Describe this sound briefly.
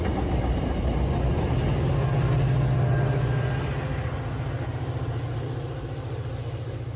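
MBTA commuter rail train passing at speed: the wheels running on the rails build from faint to loud as the coaches go by.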